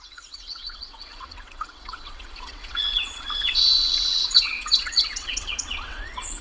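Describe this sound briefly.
A chorus of many small birds chirping and calling at once, with short, high, overlapping chirps and trills.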